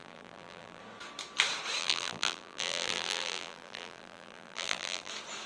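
Power drill driving screws into a 3D-printed plastic bracket, the motor running in about three short bursts a little apart, starting about a second in.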